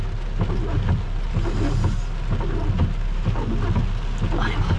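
Heavy rain pouring down, with a steady low rumble underneath.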